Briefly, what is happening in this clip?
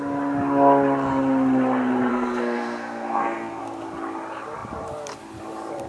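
Propeller engine of an aerobatic airplane passing through a manoeuvre.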